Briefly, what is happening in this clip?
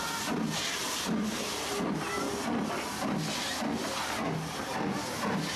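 LMS 3F 'Jinty' 0-6-0 tank locomotive 47493 working under steam.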